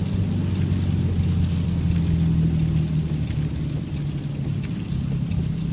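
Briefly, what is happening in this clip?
Car driving on a wet road in rain, heard from inside the cabin: a low engine and tyre hum that swells and eases a little, with the hiss of rain and road spray over it.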